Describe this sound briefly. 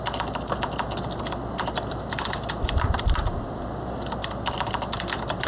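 Computer keyboard typing: quick runs of keystrokes entering shell commands.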